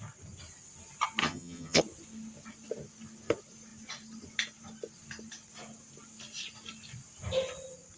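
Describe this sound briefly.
A raccoon feeding at steel bowls: irregular clicks, taps and knocks of its paws and the food against the metal.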